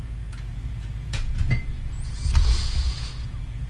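Plastic CD jewel cases being handled: a few light clicks, then a short scraping slide with a soft thump about two and a half seconds in.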